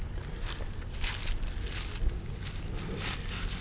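Footsteps rustling through grass, coming closer to the microphone, over a steady low rumble.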